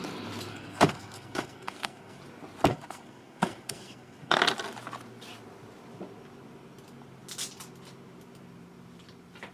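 Cardboard trading-card boxes in plastic shrink-wrap being handled and set down on a table: a few sharp knocks in the first half, the loudest about two and a half seconds in, and a brief rustle near the middle, then only faint ticks. A low steady hum runs underneath.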